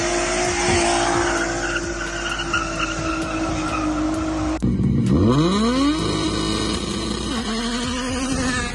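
Nissan Skyline RB straight-six engine held at steady high revs during a burnout, with tyres squealing. After a cut about four and a half seconds in, a second Skyline's RB straight-six accelerates hard past, revs climbing steeply, levelling, then climbing again near the end.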